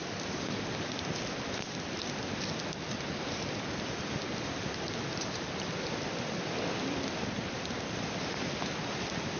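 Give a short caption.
Potato slices and an egg sizzling on a flat stone slab set over a wood campfire, a steady hiss, with the fire crackling in scattered sharp pops.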